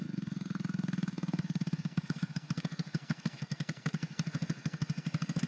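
Small scooter engine idling with a steady, pulsing exhaust beat; the pulses are uneven in strength. The sound dies away near the end.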